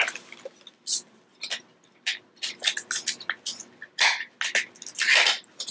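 Plastic wrapping being picked at and peeled off a deck of playing cards by hand: irregular, sharp crinkles and rustles with short pauses between them.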